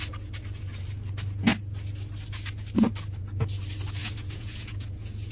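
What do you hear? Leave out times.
Shelf liners being spread and handled inside empty kitchen wall cupboards: light rustling, scraping and tapping.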